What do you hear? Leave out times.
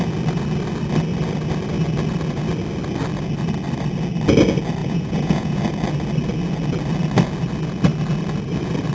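Skateboard wheels rolling over concrete, a steady rumble broken by a few sharp clacks.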